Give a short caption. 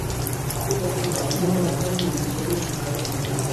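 Bread gulab jamun balls deep-frying in hot oil in a steel pot: a steady sizzle and bubbling with scattered pops and crackles, over a low steady hum.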